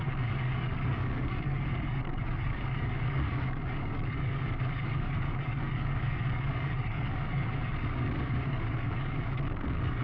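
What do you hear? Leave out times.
Engine of a small open-cockpit dirt-track race car running at a steady, unchanging pitch, heard from on board.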